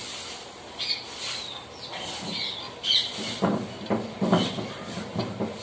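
A board duster wiping a marker whiteboard in a run of about six quick rubbing strokes, starting a little under three and a half seconds in. Small birds chirp faintly before the wiping and again near the end.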